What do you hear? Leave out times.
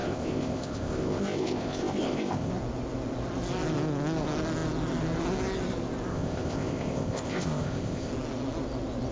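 Honeybees buzzing in a steady hum at their hive.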